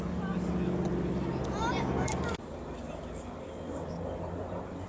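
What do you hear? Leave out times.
Engine of a single-engine propeller warbird running steadily at low power as the plane rolls on grass.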